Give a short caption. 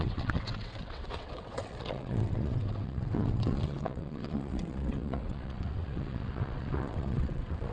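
Wind rushing over an action camera's microphone as a 29-inch mountain bike rolls along city streets, with tyre noise and frequent sharp knocks and rattles from the bike over bumps.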